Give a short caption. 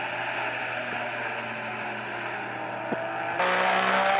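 Nissan GT-R engine sound as a recording: engine note gliding in pitch.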